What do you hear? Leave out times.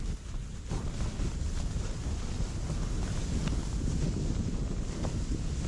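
Wind buffeting a GoPro's microphone during a fast ski descent, a steady loud rumble, with the hiss of skis running through powder snow.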